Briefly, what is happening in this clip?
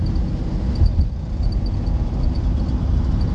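Engine and road noise inside a moving car's cabin on a wet highway.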